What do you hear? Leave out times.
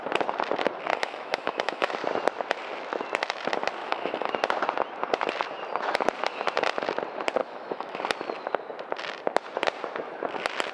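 New Year's fireworks and firecrackers going off densely and continuously: a rapid, overlapping crackle of bangs and pops, with a faint whistle now and then.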